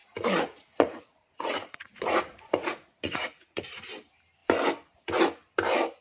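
A long-handled metal spoon scraping and stirring dry flour around a metal pan, in repeated scraping strokes a little under two a second. The flour is being dry-toasted for polvoron and is kept moving so it browns without burning.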